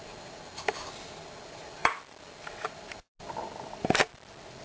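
A few light taps and clicks as cut aluminium pop-can pieces are handled and set down, over a steady faint hiss. The sound cuts out for a moment near the middle.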